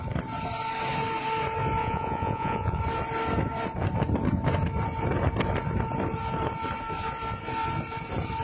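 Truck horn held in one long steady note, with a couple of brief breaks near the end, over the low rumble of truck engines.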